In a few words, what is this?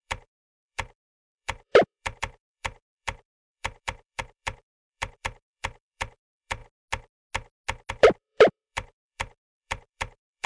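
computer keyboard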